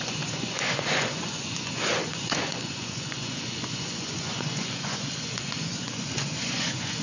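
Log campfire burning with a steady low hiss and scattered sharp crackles and pops, the loudest about two and a half seconds in.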